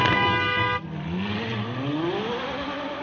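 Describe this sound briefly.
Ferrari F12berlinetta's V12 with a Capristo exhaust revving and accelerating away, its pitch rising.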